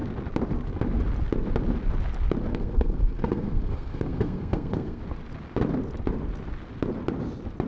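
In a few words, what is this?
fireworks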